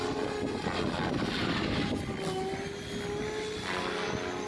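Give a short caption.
Compass eXo electric RC helicopter flying aerobatics with its rotor head governed at about 2350 rpm: the rotor blades and motor whine keep rising and falling in pitch as the blades load and unload through the manoeuvres.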